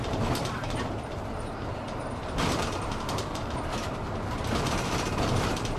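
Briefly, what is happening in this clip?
City bus interior while driving: steady engine and road noise.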